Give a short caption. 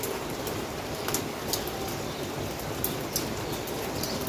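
Steady rain falling, a constant hiss.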